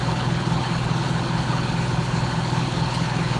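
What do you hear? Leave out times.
Fire truck's diesel engine running steadily at a constant speed.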